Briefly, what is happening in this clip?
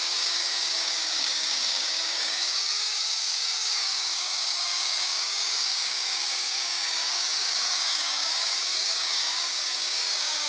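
INTERTOOL DT 2204 electric chainsaw running steadily while cutting through a log, its motor pitch wavering up and down as the chain works through the wood.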